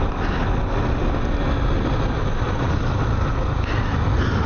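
Steady wind rush over the microphone of a moving motorcycle, with the Yamaha Factor 150's single-cylinder four-stroke engine running underneath.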